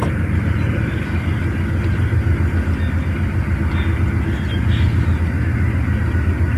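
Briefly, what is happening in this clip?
Diesel locomotives approaching from a distance: a steady low engine rumble that grows slightly louder.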